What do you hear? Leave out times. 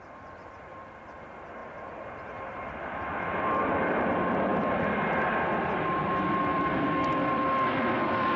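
Boeing 777-300ER's two GE90-115B turbofans at takeoff power as the airliner climbs out directly overhead.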